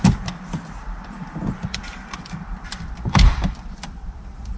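Red plastic trim pry tool worked against the Nissan Titan's plastic dashboard trim: scattered light plastic clicks and taps, with one loud knock a little over three seconds in.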